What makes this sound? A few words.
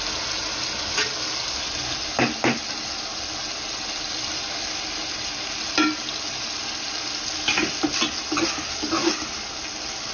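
cooking pot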